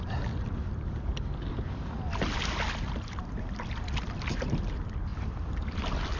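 Wind rumbling on the microphone, with a striped bass thrashing and splashing at the surface beside a kayak as it is grabbed by the lip; the loudest splash comes about two seconds in, another near the end.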